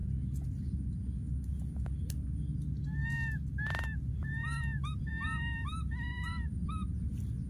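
Baby monkey giving a quick run of about ten short, high, arched squeaks, starting about two and a half seconds in and lasting about four seconds, over a steady low background rumble.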